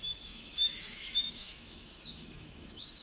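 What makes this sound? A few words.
birds; frying oil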